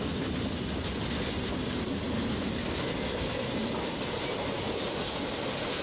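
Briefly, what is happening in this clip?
CSX mixed freight train's cars rolling past at close range, a steady loud rumble and clatter of steel wheels on the rails as the train brakes.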